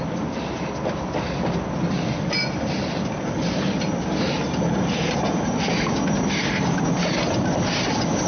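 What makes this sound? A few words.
steam locomotive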